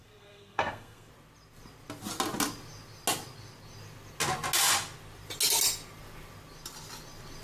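Aluminium cooking pot and its metal lid clanking as the lid is taken off: a handful of sharp metallic knocks, the loudest about halfway through, over a steady low hum.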